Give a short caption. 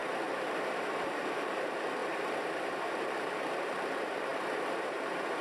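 Electric radiator cooling fan of a 1984 Corvette running, a loud, even rush of air, as the motor settles to full speed after starting up. Its current draw drops from about 16 to 10 amps.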